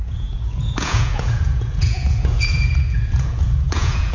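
Badminton play in a sports hall: racket strikes on the shuttlecock, the sharpest about half a second in and again about three and a half seconds in, with short high shoe squeaks on the court floor and thudding footfalls.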